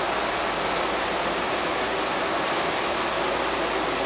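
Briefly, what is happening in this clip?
Automated packaging machine running, a steady dense mechanical noise without a clear rhythm or change in level.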